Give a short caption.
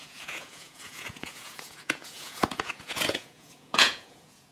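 Packaging rustling and crinkling as a baby bodysuit and its card insert are pulled out of the pack by hand, in a handful of short, sharp crackles.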